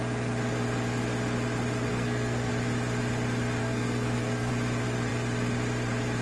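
Hot air rework gun blowing steadily: a constant motor hum with airflow hiss as it heats a phone board to desolder its microphone.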